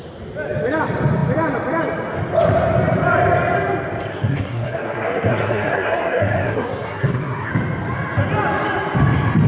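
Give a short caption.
A basketball bouncing on a gym court during play, with repeated dribbles, over players and spectators calling and shouting in the hall.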